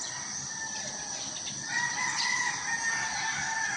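A rooster crowing faintly in the distance: one long call starting about two seconds in, over a faint steady high-pitched tone.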